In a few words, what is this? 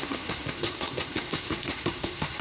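turkey wings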